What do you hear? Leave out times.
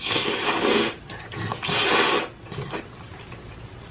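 A person eating a hot mouthful of food with loud, noisy breaths: two long huffs.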